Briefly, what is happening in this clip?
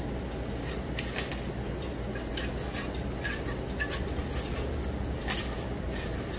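Thick batter being poured from a glass bowl into a glass baking dish: a few faint scattered clicks and light taps over a steady low hum.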